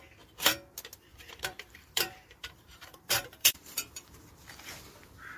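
Metal panels of an Onetigris Rubicoid folding wood stove being slotted together: a series of sharp clinks and knocks, the loudest about three and a half seconds in.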